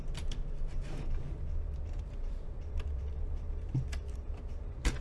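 Plastic case clips of an Acer Aspire E15 laptop popping loose as a small flathead screwdriver pries along the seam: scattered light clicks and scrapes, with a sharper pop about four and a half seconds in.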